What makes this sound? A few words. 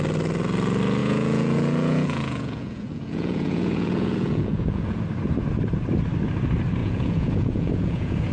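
truck engine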